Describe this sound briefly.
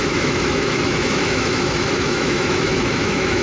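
Airbus A330-200 jet engines running at taxi power as the airliner rolls past, a steady jet rumble and whine mixed with the hiss of heavy rain.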